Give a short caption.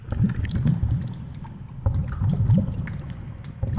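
Muffled underwater rumble picked up by a GoPro in its housing as the fishing rig it rides on is reeled up through deep water.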